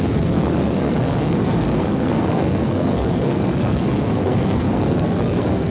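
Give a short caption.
Piston engine and propeller of a light single-engine observation plane running steadily in flight, heard from inside the cabin.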